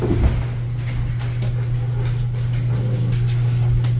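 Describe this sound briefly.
Rottweiler puppies scuffling and padding about on a foam play mat.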